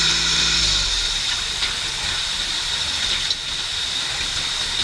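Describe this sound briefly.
Tractor's diesel engine running steadily.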